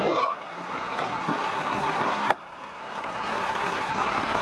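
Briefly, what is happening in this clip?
International 4400 truck's diesel engine idling steadily.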